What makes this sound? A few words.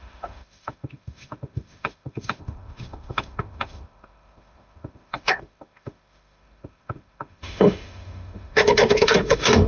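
salt grinder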